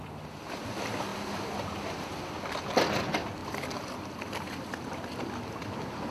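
Fast catamaran passenger ferry running its engines while coming alongside a dock, with water churning against the hulls and a brief louder rush of water just after two and a half seconds in.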